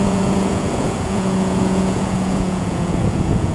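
Motorcycle engine running at a steady cruise, heard from the rider's seat with wind rushing over the microphone; the engine note dips slightly about halfway through.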